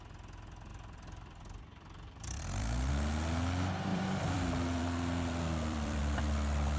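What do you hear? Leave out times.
Mahindra 575 DI XP Plus tractor's four-cylinder diesel engine revving hard under heavy load while hauling a loaded sand trolley.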